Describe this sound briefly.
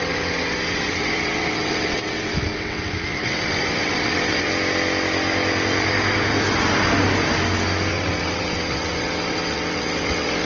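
Compressed-air spray gun hissing steadily as it sprays clear finish onto wood, over the steady hum of the air compressor's motor.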